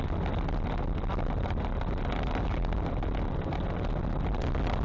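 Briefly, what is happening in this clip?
Vehicle driving fast on a rough road: a loud, steady rumble that overloads the microphone.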